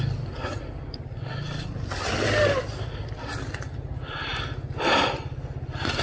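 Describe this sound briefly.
Two-stroke dirt bike engine idling with a steady low pulse.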